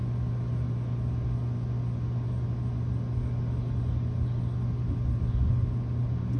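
Steady low hum with a light hiss, unchanging throughout, with no distinct event.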